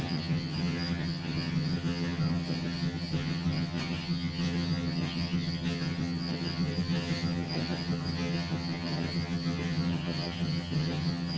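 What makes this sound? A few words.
footsteps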